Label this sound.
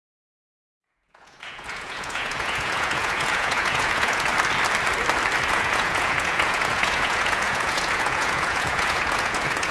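applause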